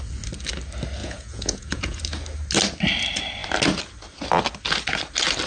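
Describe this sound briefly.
Hands opening a small cardboard retail box: scattered scrapes, taps and rustles of cardboard sliding and flaps moving.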